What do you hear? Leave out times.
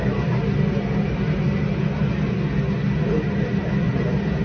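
Steady low rumble of a running machine, with a faint high whine above it.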